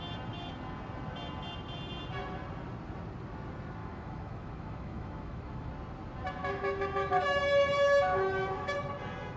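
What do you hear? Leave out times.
Tractor engines run steadily as a convoy passes, with vehicle horns tooting several times.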